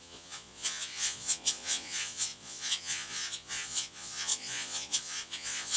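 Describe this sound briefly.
Knitting needles clicking and scraping against each other and the yarn in quick, irregular ticks as stitches are knitted.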